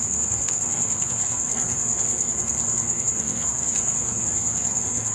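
A cricket chirping steadily in the background, a high-pitched, rapidly pulsing trill, with a few faint clicks of metal parts being handled at the V8's rocker arms.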